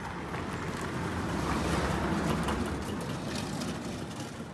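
A motor vehicle passing close by on the road, its engine and tyre noise growing to its loudest about one and a half to two and a half seconds in and then fading away.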